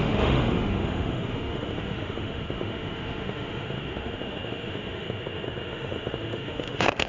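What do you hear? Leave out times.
Paramotor engine and propeller running steadily in flight.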